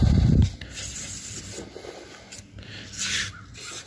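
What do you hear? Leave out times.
Paper towel rubbing and wiping petroleum jelly off the painted edge of a steel truck door, coming and going in short scrubbing strokes.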